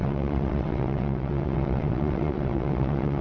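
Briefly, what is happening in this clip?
Steady airliner cabin noise in cruise flight: a constant low roar of engines and airflow that does not change.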